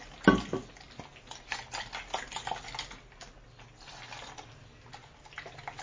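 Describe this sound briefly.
Cream sauce simmering in a steel wok on low heat, with faint irregular popping and crackling.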